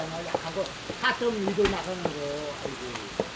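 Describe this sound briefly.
Pork sizzling on a large iron griddle, with several sharp clicks and people's voices talking over it.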